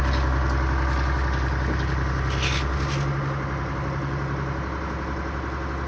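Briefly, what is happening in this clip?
Diesel engine of an M677 tracked missile transporter running as the vehicle moves slowly over grass, with a few short squeaks and clanks from the running gear.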